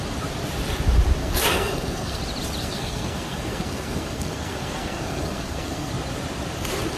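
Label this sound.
outdoor ambience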